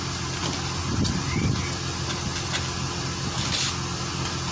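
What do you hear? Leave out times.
Steady low drone of a fishing boat's engine running.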